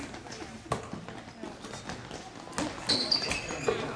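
A basketball bouncing on a gym floor: a few scattered thuds, with voices in the background.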